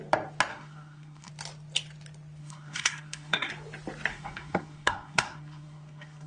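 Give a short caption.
Eggs being cracked by hand over a bowl: a string of irregular sharp taps and cracks of eggshell against the bowl's rim and shells breaking apart.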